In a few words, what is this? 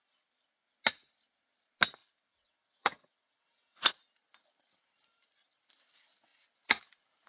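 pickaxe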